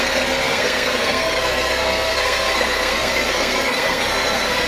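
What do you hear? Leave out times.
Large log band sawmill running, a continuous machine drone at a steady pitch and level with a faint whine above it.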